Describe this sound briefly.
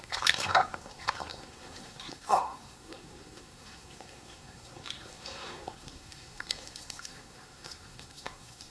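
Siberian husky chewing raw chicken, bones crunching between its teeth in quick, irregular bites.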